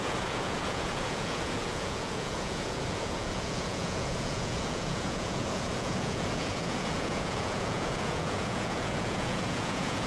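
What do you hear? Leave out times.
Ocean surf: breaking waves heard as a steady, even wash of noise, with no single crash standing out.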